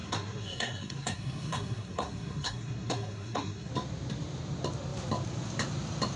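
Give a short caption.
Small 10 kg pneumatic forging hammer running.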